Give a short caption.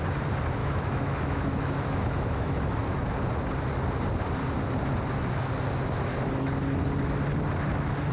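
Wind rushing over the motorcycle's microphone at road speed, loud and steady, over the drone of a BMW K1300S inline-four engine cruising, its pitch drifting gently up and down with the throttle.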